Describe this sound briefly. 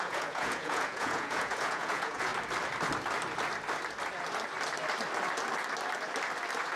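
Crowd applauding steadily: many hands clapping at once, with no break.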